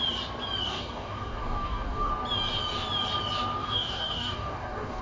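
A distant siren wailing, one long tone that rises slowly and falls again, with a bird singing runs of short, high notes that each slide downward, in two bursts.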